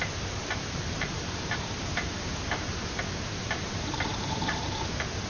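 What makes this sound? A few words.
clock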